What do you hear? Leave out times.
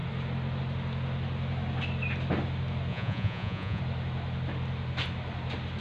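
A steady low hum from a running machine, with a few sharp light clicks scattered through.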